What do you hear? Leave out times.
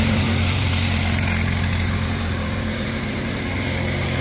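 A Duromax 208cc single-cylinder go-kart engine runs hard against its rev-limiting ignition coil, which caps it at about 5,250 rpm.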